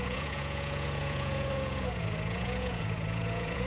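Aquatic weed-harvester workboat's engine and hydraulic system running steadily while its boom-mounted sickle-bar cutter trims tree limbs. About two seconds in the pitch sags for over a second, then recovers.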